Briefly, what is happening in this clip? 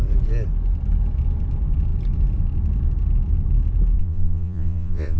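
Car cabin noise while driving: steady low engine and tyre rumble heard from inside the car.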